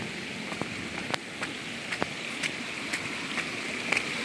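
Small muddy rainy-season stream rushing over a hillside path: a steady hiss of running water that grows louder toward the end, with scattered sharp ticks.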